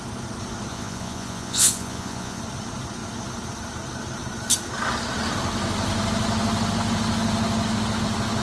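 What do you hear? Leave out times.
First-generation diesel multiple unit's underfloor diesel engines running.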